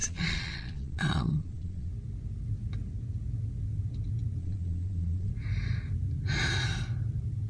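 A woman breathing audibly in a pause in her speech: a short breath about five seconds in, then a longer, louder sigh just after, over a steady low hum in the car cabin.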